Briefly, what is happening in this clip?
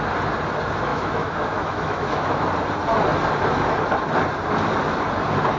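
A tram running along its track, heard from aboard.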